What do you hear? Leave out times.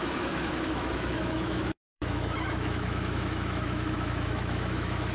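Farm tractor's diesel engine running steadily as the tractor drives through deep mud and water.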